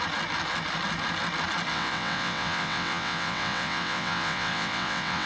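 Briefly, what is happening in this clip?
A LEGO model steam locomotive runs on a bench test with its wheels lifted clear, so its motor spins the driving wheels and the plastic Technic side rods and valve gear freely.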